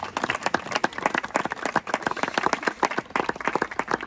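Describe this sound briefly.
Crowd applauding.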